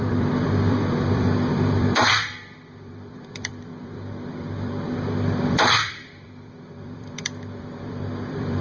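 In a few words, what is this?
revolver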